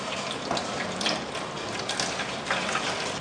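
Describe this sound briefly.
Liquid agar-agar jelly mixture pouring from a pot into a square stainless steel cake tin, splashing and dripping irregularly.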